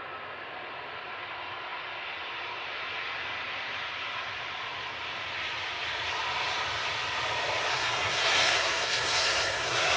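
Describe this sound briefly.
Twin jet engines of an Airbus A320-family airliner rolling along the runway, growing steadily louder as it approaches.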